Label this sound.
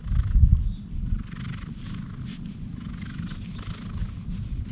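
cat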